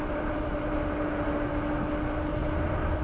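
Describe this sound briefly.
An electric bike's hub motor whining steadily while riding.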